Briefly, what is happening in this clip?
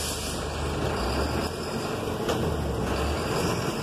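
City bus in motion on a wet street, heard inside the cabin: the engine runs with a steady low hum over road and tyre noise.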